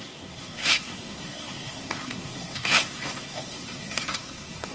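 Wet live crabs being piled onto a plate: a few light clicks of shell against shell, and two short wet scraping sounds, one about a second in and one about three seconds in.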